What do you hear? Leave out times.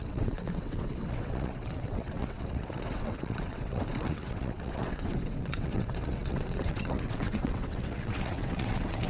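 Wind buffeting an action camera's microphone at riding speed, over the steady rumble of mountain bike tyres rolling on a dirt trail covered in dry leaves. Small clicks and rattles from the bike run through it.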